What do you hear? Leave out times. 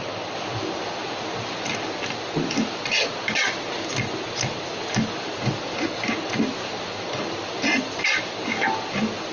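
Irregular knife strokes on a cutting board while squid is cleaned and cut for sashimi: sharp taps and short scrapes at uneven intervals over a steady hiss.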